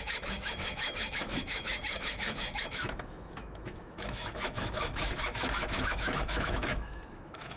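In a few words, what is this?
hacksaw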